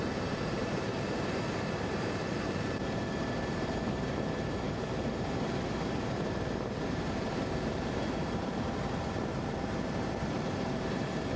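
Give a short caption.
Helicopter in flight heard from inside the cabin: a loud, steady engine and rotor drone with constant whining tones over it.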